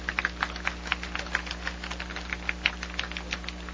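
Light, scattered applause from a small crowd: single hand claps, irregular, several a second.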